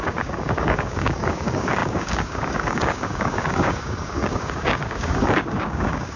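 Heavy wind buffeting the microphone of a rider moving at speed on an electric dirt bike, a loud, uneven rush with irregular gusts.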